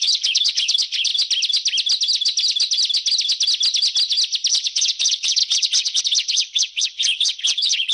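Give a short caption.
Ciblek (prenjak) songbird calling loud and fast.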